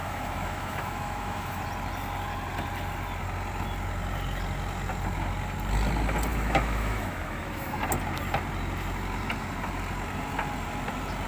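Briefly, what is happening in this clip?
Terex backhoe loader's diesel engine running steadily as the machine works across a ploughed field.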